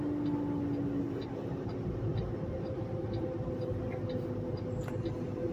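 Semi truck's diesel engine and road noise heard from inside the cab while rolling slowly, a steady drone whose hum drops slightly in pitch about a second in. Faint ticking about twice a second runs underneath.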